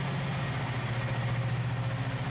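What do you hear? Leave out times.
EMD SD40-2 switcher locomotive's 16-cylinder two-stroke 645 diesel running with a steady, deep drone as the locomotive moves slowly.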